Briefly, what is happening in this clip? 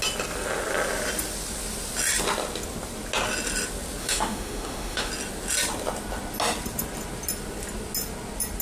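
Pakoras sizzling in hot oil in an iron kadai while a metal ladle scoops them out, clinking and scraping against the pan at irregular intervals.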